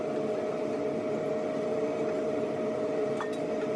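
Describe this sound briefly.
Steady, loud drone of running workshop machinery with a constant whine.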